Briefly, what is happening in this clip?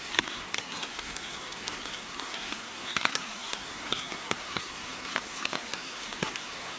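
Steady rain.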